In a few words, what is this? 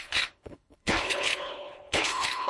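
gunshots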